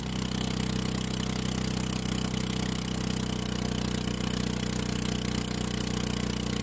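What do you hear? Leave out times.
Small boat engine running steadily.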